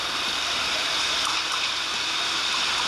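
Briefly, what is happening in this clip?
ALn 668 diesel railcar approaching and running past at close range: a steady rushing of engine and wheels on the rails that grows louder as it nears.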